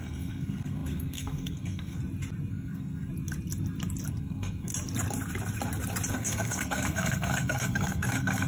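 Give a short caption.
Pancake ingredients being stirred and added in a stainless steel bowl.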